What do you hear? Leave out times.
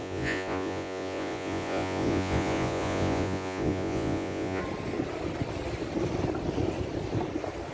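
Sea waves washing and breaking against a concrete-block breakwater: a steady surf noise.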